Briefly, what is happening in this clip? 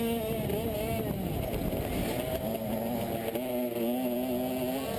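Small motocross dirt bike engine revving hard and continuously around a dirt track, its pitch climbing and falling over and over with throttle and gear changes. Heard from the rider's helmet, with other small bikes racing close by.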